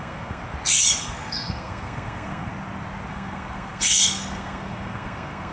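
California scrub-jay bathing in a bird bath: two short bursts of splashing about three seconds apart.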